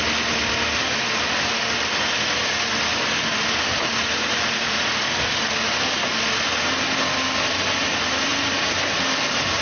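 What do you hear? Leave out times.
JCB 3CX backhoe loader's four-cylinder diesel engine running steadily while the backhoe arm is worked through its hydraulics.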